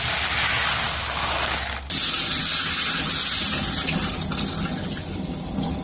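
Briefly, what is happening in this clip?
Water running from a kitchen tap and pouring onto azuki beans, in several spells.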